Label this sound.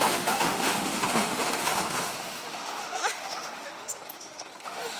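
roller slide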